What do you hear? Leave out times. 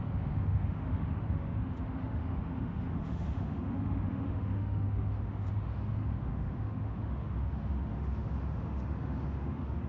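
McLaren supercar's twin-turbo V8 idling steadily, a low even hum.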